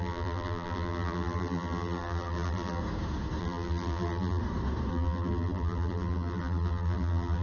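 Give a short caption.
Dirt super late model race cars' V8 engines running loudly at low speed as the cars creep across the scales, a steady dense engine sound.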